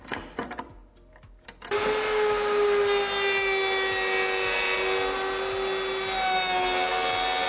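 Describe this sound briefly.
A few knocks as the board is set against the fence.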